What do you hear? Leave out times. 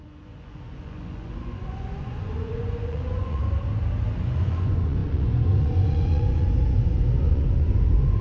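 Electric suburban train running past on the platform road.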